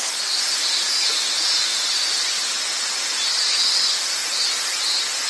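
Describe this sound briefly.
Forest ambience: insects chirring in a high, pulsing rhythm over a steady hiss, with a couple of sharp clicks and a few short chirps.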